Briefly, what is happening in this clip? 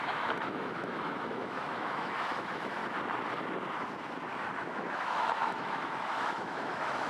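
Fireworks display heard from a distance: overlapping bursts and crackle blending into a steady rushing noise, with wind on the microphone.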